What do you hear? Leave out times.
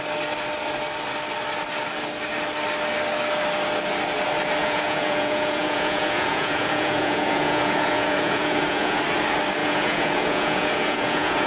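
Prototype electromagnetic motor (the Ismael motor) running steadily on battery power during a test run: a continuous whir with a few steady whining tones over a rushing hiss.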